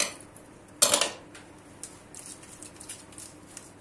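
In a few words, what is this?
spoon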